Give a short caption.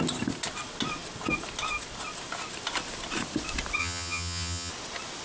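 Light metallic clicks and clinks of lug nuts being spun by hand onto the wheel studs of a steel space-saver spare wheel.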